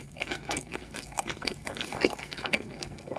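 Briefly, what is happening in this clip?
Close-miked chewing and biting of a bacon cheeseburger: mouth sounds with many short, irregular clicks and snaps, with no talking.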